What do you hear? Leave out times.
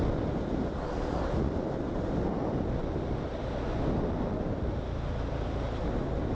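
Heavy wind noise buffeting the microphone over an Indian FTR1200's V-twin engine at road speed.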